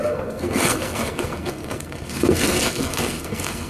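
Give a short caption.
Paper shopping bag and the wrapping around a pair of shoes rustling and crinkling in several bursts as the shoes are pulled out.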